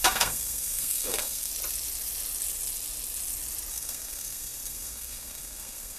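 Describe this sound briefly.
Butter sizzling steadily in a hot skillet, with a few sharp knocks of kitchen handling.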